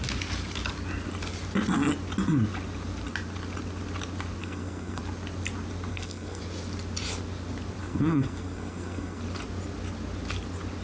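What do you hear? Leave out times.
A man chewing food and eating with chopsticks, with many small clicks of the chopsticks against a plastic bento tray over a low steady hum.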